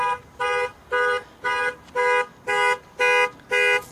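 A car horn sounding in a car alarm's panic pattern, one beep about every half second, set off to locate a parked car.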